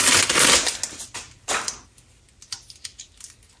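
Thin plastic (CPE) packaging bag crinkling and rustling as a cable is pulled out of it, with a sharper crackle a little under a second in. The rustling dies away after about two seconds, leaving a few faint ticks.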